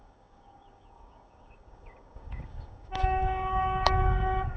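TEP70BS diesel locomotive's horn sounding one chord-like blast of about a second and a half, starting about three seconds in, over the low rumble of the arriving train, which grows louder just before it.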